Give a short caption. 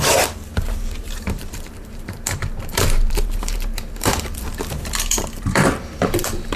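Gloved hands tearing open the packaging of sealed baseball card boxes, with scattered taps and knocks of cardboard.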